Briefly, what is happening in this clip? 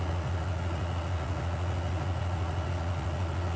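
DF200-7000 diesel-electric locomotive idling at a standstill, a steady low engine hum with a fast even throb.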